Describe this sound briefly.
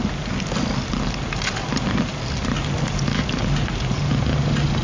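A cat purring faintly and steadily, with scattered soft clicks over it, while kittens nurse.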